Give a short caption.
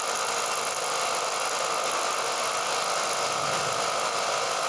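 Cordless drill boring into a wall: a few short spurts.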